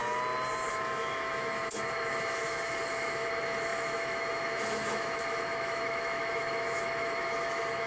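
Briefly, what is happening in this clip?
An electric motor starting up.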